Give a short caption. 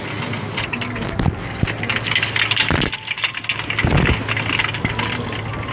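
Domestic pigeons cooing in a loft over a steady low hum, with a few sharp knocks.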